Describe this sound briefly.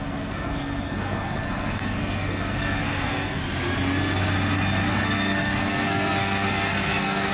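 Diesel engine of an XCMG LW300KV wheel loader running and revving up and down as it works, with a heavy truck's engine alongside.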